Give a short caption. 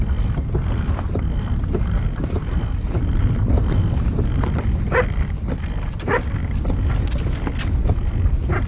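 Wind rumbling on the microphone on a sailboat's deck, with scattered clicks and knocks from the rigging.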